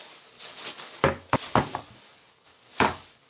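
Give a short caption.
Household items being handled at a wooden table: a plastic bag rustling between scattered sharp knocks and thunks as things are picked up and set down.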